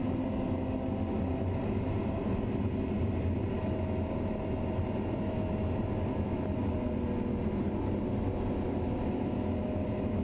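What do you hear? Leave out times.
BMW E36 M3's 3.0-litre straight-six running hard under load, heard from inside the cabin over road and tyre noise. The pitch climbs slowly.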